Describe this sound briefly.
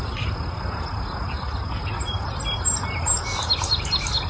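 Wind rumbling on the microphone in open farmland.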